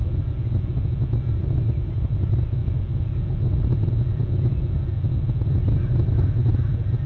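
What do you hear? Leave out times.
Steady low outdoor rumble with a faint hiss, even throughout, with no distinct events standing out.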